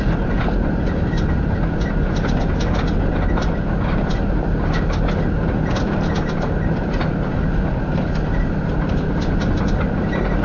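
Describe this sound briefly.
Land Rover Defender TD5 90's five-cylinder turbodiesel engine running steadily as the truck drives over a stony dirt track, with frequent clattering knocks and rattles as it bumps along.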